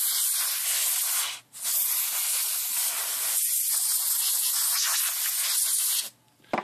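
Pressurised spray hissing onto a water-damaged typewriter circuit board to clean off corrosion, in two long bursts with a short break about a second in, stopping sharply near the end. A single sharp knock follows.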